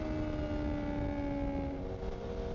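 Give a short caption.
Honda CB650R's inline-four engine revving hard through the gears.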